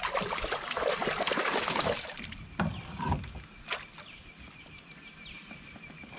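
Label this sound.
water splashing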